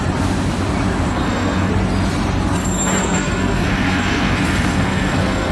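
Steady machinery noise of a PCB assembly line, with a low constant hum. A short high-pitched tone sounds about two and a half seconds in and again near the end.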